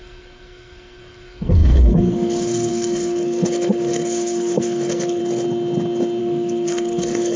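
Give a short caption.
Workshop hand-work sounds: a cloth rag rubbing finishing oil into a wooden knife handle over a steady hum.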